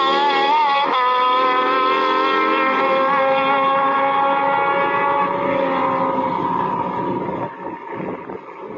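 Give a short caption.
Drag racing motorcycle engines.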